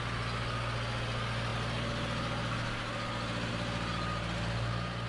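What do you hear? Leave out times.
Snorkel TB120 telescopic boom lift's engine running steadily while its hydraulics move the boom and basket.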